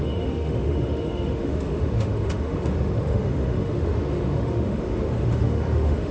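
Steady low rumble of road traffic around an open-air street stall, with a couple of faint clicks about two seconds in.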